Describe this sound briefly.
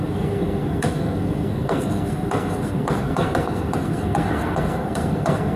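Pen tapping and clicking on the glass face of an interactive touchscreen board during handwriting: irregular sharp ticks, some in quick runs, over a steady low hum.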